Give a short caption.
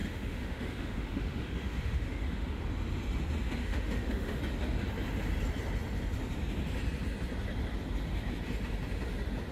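Freight train of high-sided open-top waste cars rolling past: a steady rumble and clatter of steel wheels on the rails.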